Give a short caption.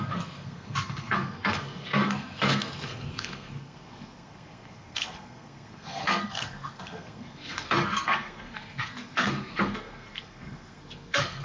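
Hand-sewing noises: irregular clicks and rustles as a needle and thread are pushed and pulled through a mesh weaving cap and hair is handled.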